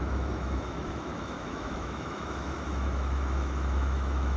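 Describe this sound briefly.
Wind buffeting the microphone outdoors.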